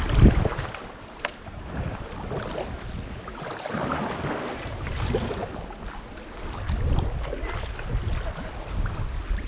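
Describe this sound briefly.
Water splashing and lapping around a sea kayak as it is paddled.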